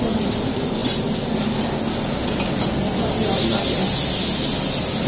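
Steady hiss of vegetables cooking in a lidded pan over a gas burner. It grows a little louder for a couple of seconds past the middle.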